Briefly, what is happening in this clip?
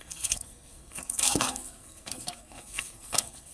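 Scattered light metal clicks and knocks as locking pins are fitted into freshly drilled holes in a rotary tiller's tine axle.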